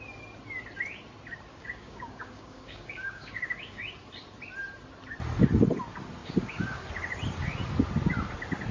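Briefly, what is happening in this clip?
Small birds chirping and trilling, with one rapid trill.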